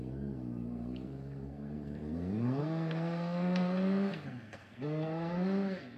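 Motorcycle engine accelerating: a steady low note that climbs in pitch about two seconds in, drops out for a moment near five seconds, then climbs again briefly before fading.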